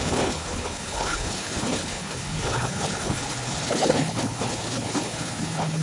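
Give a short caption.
Pressure washer jet spraying a car's lower door panel and rear wheel: a steady hiss of water, with the washer's motor humming underneath.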